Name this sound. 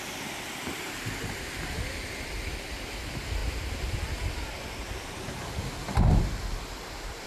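waterfall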